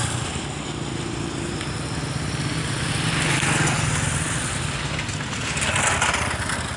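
Motor vehicle's engine running with a steady low hum under road and wind noise while driving. Brief swells of rushing noise come a little under four seconds in and again about six seconds in, the second the loudest.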